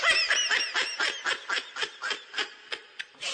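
High-pitched snickering laughter: a quick run of short "ha" pulses that starts loud and slows and fades toward the end.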